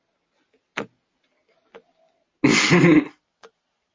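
A man's single short, throaty vocal burst about two and a half seconds in, preceded by a couple of faint clicks.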